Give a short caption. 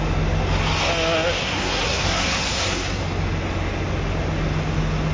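Truck repair shop noise.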